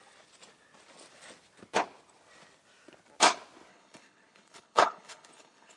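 A long wooden pole swung and handled: three loud, short strokes about a second and a half apart, with smaller knocks and rustles between them.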